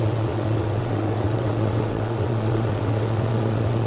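Tractor diesel engines idling at a steady low hum, with no change in pitch or revs.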